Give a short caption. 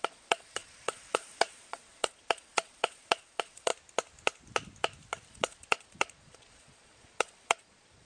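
Cleaver chopping snail meat on a round wooden chopping block.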